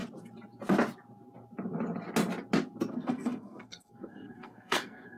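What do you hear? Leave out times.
Brush and tool handling while painting: short scratchy scrubbing strokes mixed with irregular sharp clicks and knocks.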